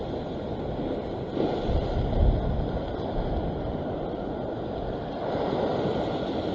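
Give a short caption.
Ocean waves surging and washing over a rock ledge.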